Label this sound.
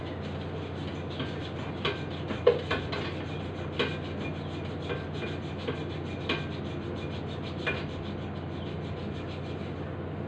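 hand saw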